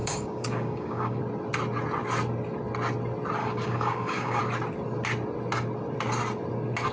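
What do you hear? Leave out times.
Kitchen utensil scraping and clinking irregularly against cookware while food is mixed, over the steady hum of a kitchen exhaust fan.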